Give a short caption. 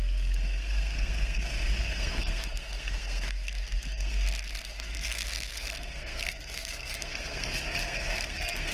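Onboard sound of a racing kart's engine running hard, its note rising and falling with the throttle through the corners, with wind rumbling on the camera microphone.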